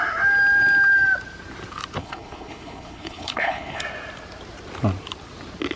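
A rooster crowing once: a short wavering start, then one long held note that stops just under one and a half seconds in.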